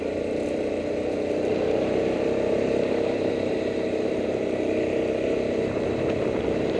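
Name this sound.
ATV engine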